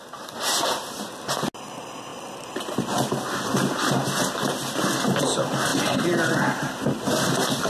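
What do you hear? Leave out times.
A cardboard shipping box being opened: packing tape crackling and tearing as it is pulled off, with irregular knocks and scrapes of the cardboard.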